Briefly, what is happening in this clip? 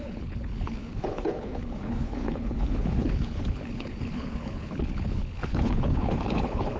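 Enduro mountain bike ridden fast down a forest singletrack. Tyres roll over packed dirt and dry leaves with a steady rumble, wind rushes over the microphone, and the bike clatters and knocks over bumps and roots.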